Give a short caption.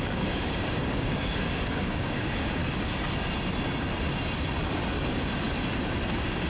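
Coal hopper cars of a freight train rolling past at speed: a steady rumble of steel wheels on the rails with clickety-clack from the rail joints and faint wheel squeal.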